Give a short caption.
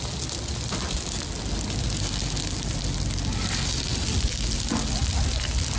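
Pancakes sizzling steadily in oil on a flat iron griddle.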